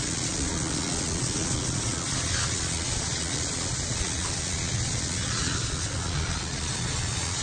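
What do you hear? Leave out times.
Garden hose spray nozzle spraying water steadily, rinsing soap off a dog's coat and splashing onto wet concrete.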